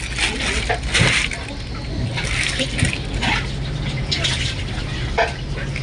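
Wet plastic bag crinkling and rustling in irregular bursts as hands move a wet, iced fish inside it, with one sharp click about five seconds in.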